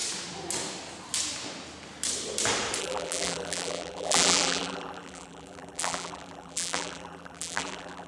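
Freestyle skipping rope slapping the hard hall floor, mixed with sneakers landing, in an irregular beat of about one to two sharp slaps a second that echo in the hall; the loudest comes about four seconds in.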